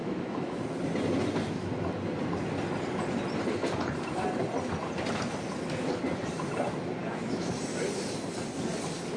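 Toronto Rocket subway train running, heard from inside the car: a steady rumble of wheels on rail with irregular clicks over rail joints, and a high wheel squeal for about two seconds around eight seconds in.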